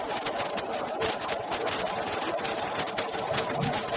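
Soundtrack of a dialogue-free short film played over a video call: a steady, dense, rapid crackling clatter with no speech.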